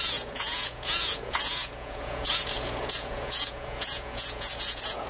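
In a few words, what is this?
servo motor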